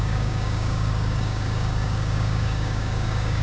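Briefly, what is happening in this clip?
Drain-jetting machine's engine running steadily in the background, a constant low drone.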